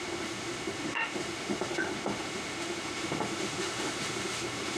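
A pork chop being pressed and turned by hand in a dish of flour for battering: soft handling with a few light knocks against the dish, one sharp click about a second in.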